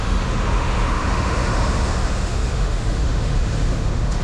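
Wind rumbling on an action camera's microphone during a bicycle ride, mixed with road traffic noise. The noise swells for a couple of seconds about half a second in.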